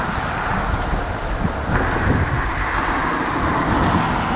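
Steady wind buffeting the microphone over a low rumble of road traffic crossing the bridge.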